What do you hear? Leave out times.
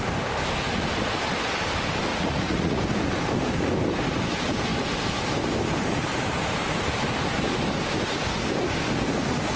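Sea surf breaking and washing up a sandy beach in a steady, even rush, with wind buffeting the microphone.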